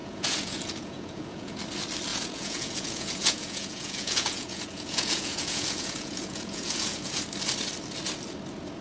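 Plastic packaging crinkling and rustling in irregular bursts as it is handled and pulled open, with a sharp click about three and a half seconds in.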